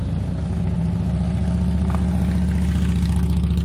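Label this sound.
vehicle engine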